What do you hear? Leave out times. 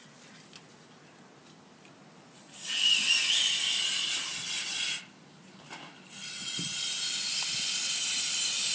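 Butane lighter-refill can hissing as liquid gas is sprayed through its nozzle into a rubber balloon, in two long bursts with a short break between.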